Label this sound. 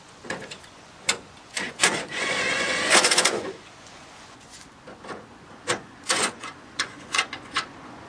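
cordless drill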